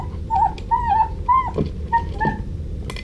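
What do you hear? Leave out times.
A puppy eating dry food from a stainless steel bowl: scattered crunches and clinks of kibble against the metal.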